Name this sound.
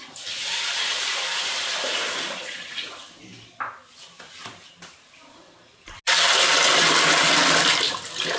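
water tap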